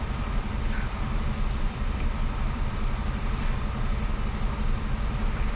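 Mercedes Actros MP4 truck's diesel engine running, heard inside the cab as a steady low drone with road and cab noise over it.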